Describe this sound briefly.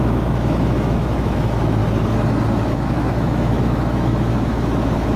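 Single-engine light aircraft's engine and propeller running steadily on the ground, heard from inside the small cabin as a loud, even drone with a deep hum.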